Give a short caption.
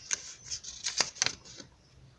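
Sheet of origami paper rustling and crinkling in the hands as it is creased and handled, in irregular bursts of crisp crackle with small clicks.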